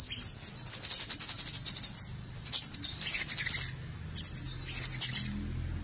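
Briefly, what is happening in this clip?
Scarlet-headed flowerpecker (cit kemade) calls.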